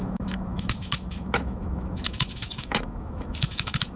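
Hammer striking a wood chisel into a pine block, about a dozen sharp taps at an uneven pace as the sides of the block are knocked off.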